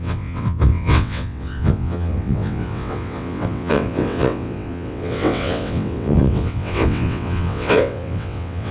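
A doorknob and door opening, then the hinged metal lid of a wall-mounted mailbox being lifted and letters taken out: a string of clicks, knocks and light metal clinks, the sharpest about half a second in and near the end.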